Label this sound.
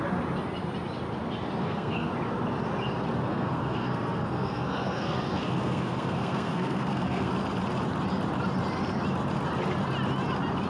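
traffic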